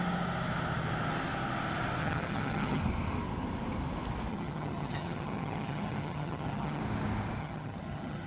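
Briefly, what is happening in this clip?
Street traffic passing close: a box truck's engine and tyres go by.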